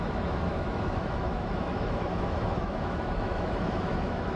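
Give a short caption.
Steady rush of airflow and jet engine noise heard inside the flight deck of an Airbus A300-600 descending on approach, with a faint steady whine above it.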